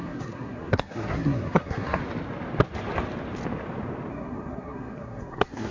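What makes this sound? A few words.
fireworks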